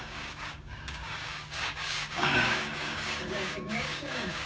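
Cloth rubbing over freshly hung wallpaper in repeated strokes, smoothing the paper onto the pasted wall to press out air bubbles. A brief louder sound comes about halfway through.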